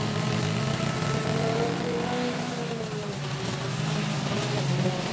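Small gasoline engine of lawn equipment running, its pitch dipping and rising again as the load changes.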